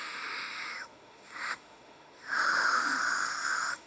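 A comic breathy sucking noise, made to pass for a vacuum cleaner's suction. It comes in three draws: a softer one about a second long, a brief one, then a longer, louder one near the end.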